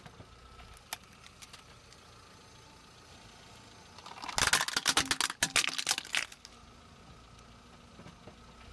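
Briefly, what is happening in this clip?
A car tyre rolling slowly over a lidded paper cup and a plastic toy crocodile, crushing them.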